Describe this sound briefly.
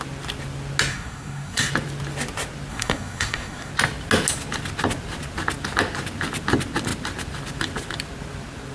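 Irregular small sharp clicks and ticks of a precision screwdriver turning screws in the back plates of a graphics card, with small taps as the card and tool are handled.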